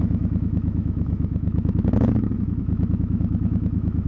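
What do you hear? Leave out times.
Triumph Scrambler 1200 XC's parallel-twin engine running at low revs under light throttle as the motorcycle rolls slowly.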